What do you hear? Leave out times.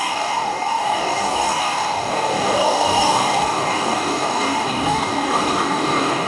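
Lithographic limestone being ground wet with grit.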